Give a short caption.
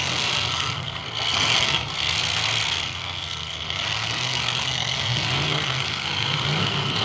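Demolition derby cars' engines running in a mud pit, revved up and down over and over.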